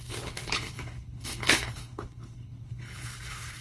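Paper seed packet of chive seeds being torn open and handled, crinkling and rustling, with one sharp crackle a little before the middle, then a soft hiss in the second half as the seeds are shaken out into a hand.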